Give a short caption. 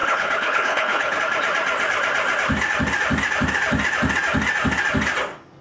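Suzuki GS550 inline-four cranking on its electric starter without catching.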